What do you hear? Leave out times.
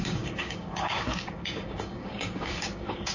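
Wooden chopsticks clicking and scraping against a ceramic plate of rice.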